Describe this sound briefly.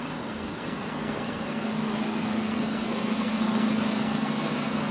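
Alexander Dennis Enviro200 single-deck bus drawing up at a stop.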